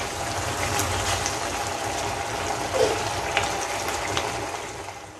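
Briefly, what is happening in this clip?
Pork humba's thick soy-vinegar sauce bubbling and sizzling around pork belly pieces in a pot, with scattered small pops and clicks.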